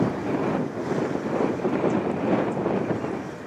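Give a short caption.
Geese honking repeatedly over gusty wind buffeting the microphone.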